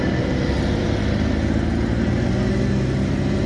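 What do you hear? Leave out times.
Polaris side-by-side's engine running under way, its pitch rising and falling with the throttle several times.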